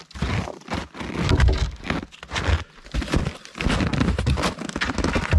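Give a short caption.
Cracking and crunching as dead standing trees are pushed over and broken.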